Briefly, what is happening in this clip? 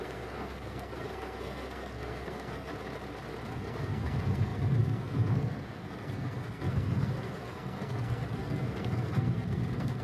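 Heavy rain falling steadily, with rolling thunder.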